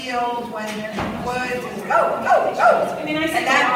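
A dog yipping a few times in quick succession a little past halfway, over indistinct talking.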